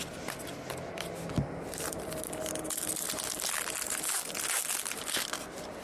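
A trading-card pack's wrapper crinkling and tearing as it is opened: a dense crackle from about two seconds in until shortly before the end, after a few light clicks of cards being handled.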